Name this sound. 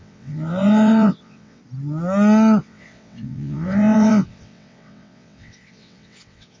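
cow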